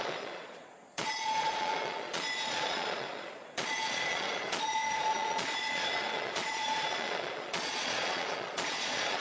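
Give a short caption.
Smith & Wesson M&P 10mm semi-automatic pistol firing a string of more than a dozen loud shots.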